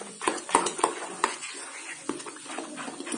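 A steel spoon vigorously stirring semolina dhokla batter in a bowl just after Eno fruit salt is added, giving irregular clicks and scrapes as the spoon hits and drags along the bowl.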